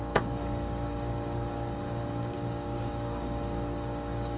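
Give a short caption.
Steady hum of several fixed tones under a faint hiss, with two sharp clicks.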